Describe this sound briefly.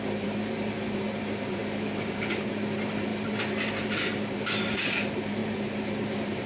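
Steady hum of an over-the-range microwave's vent fan, with scattered clinks and knocks of cookware on a gas stove.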